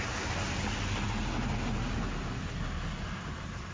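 Steady rushing outdoor background noise with a low rumble underneath and no distinct events.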